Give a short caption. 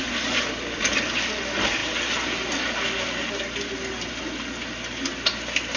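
Tomato paste scraped out of a can with a spatula into a stainless steel pan.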